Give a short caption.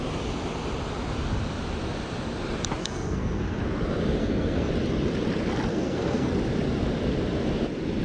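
Steady rush of white water pouring out of a hydro canal spillway's gates, with wind on the microphone.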